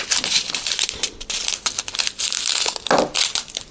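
Small plastic zip-top baggies crinkling and rustling as they are handled: a run of quick crackles, with one louder crackle about three seconds in.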